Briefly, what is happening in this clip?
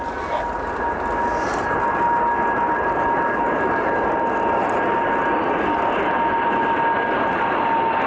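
Jet formation flypast: an RAF Airbus A330 Voyager with nine BAE Hawk T1 jets, a loud engine roar with a steady whine that drops in pitch as the formation passes overhead.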